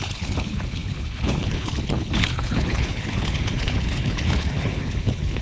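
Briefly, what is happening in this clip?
Mountain bike rolling fast down a dirt and leaf-covered trail: heavy wind buffeting on the camera's microphone over the rumble of knobby tyres, with scattered clicks and rattles from the bike over bumps.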